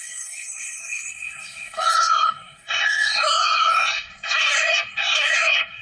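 Peacock (Indian peafowl) calling: about one and a half seconds in, a run of six loud calls in quick succession, each a short wail that rises and falls in pitch.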